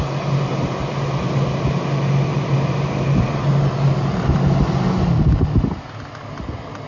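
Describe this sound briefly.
Lakewood Kool Operator Jr desk fan: a few handling clicks.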